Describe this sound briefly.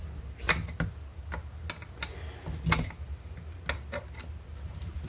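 Plastic RC truck parts and small screws being handled on a workbench: scattered light clicks and taps.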